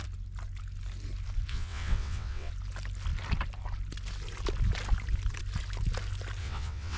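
Water splashing, trickling and pouring in shallow water, with many irregular sharp splashes over a steady low hum.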